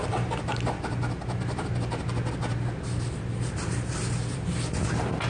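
Kitten scrabbling under a bedsheet: a quick run of light scratches and rustles of claws on fabric, a little louder near the end, over a steady low hum.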